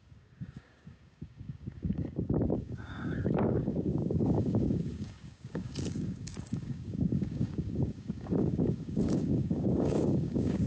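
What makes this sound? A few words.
footsteps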